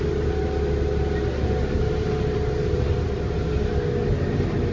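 Interior of a 1995 New Flyer D40LF transit bus under way: its Detroit Diesel Series 50 engine and drivetrain running with a steady low rumble and a steady whine.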